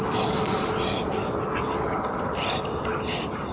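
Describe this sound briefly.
Cocker spaniel swimming in toward the bank.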